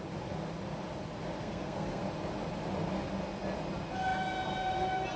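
Batara Kresna railbus running slowly, heard from inside the passenger car as a steady rumble with a low hum. About four seconds in, a horn sounds once, a single steady tone held for about a second.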